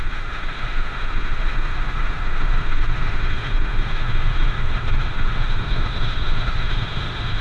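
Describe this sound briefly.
Mountain cart's wheels rolling downhill over a gravel and paved track.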